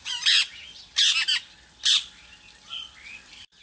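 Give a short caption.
Rose-ringed parakeets squawking in rapid runs of short, shrill calls.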